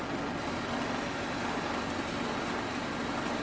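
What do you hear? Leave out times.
Airport ramp bus driving across the apron, heard from inside the cabin.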